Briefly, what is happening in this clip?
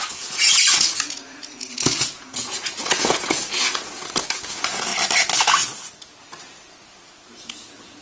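Handling noises from unpacking a plastic airsoft M4 rifle and its accessories.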